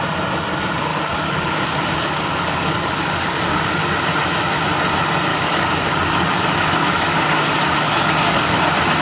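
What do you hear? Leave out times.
Maxxi BIMO-102L crawler rice combine harvester running steadily while cutting and threshing rice, a continuous mechanical drone that grows gradually louder as the machine comes closer.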